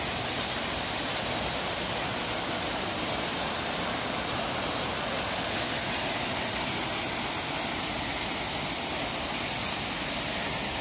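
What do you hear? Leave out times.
Man-made garden waterfall: water cascading over a rock wall into a shallow pool, with a steady, unbroken rush.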